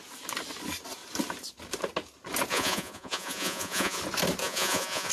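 Cardboard box and clear plastic packaging being handled and moved: a run of scrapes, light knocks and rustles, with a sharper knock near the end.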